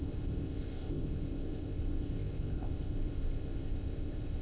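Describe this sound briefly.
Steady low mechanical rumble with a constant hum, like a running engine or machine.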